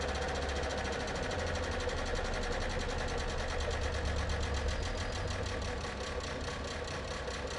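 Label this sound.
car engine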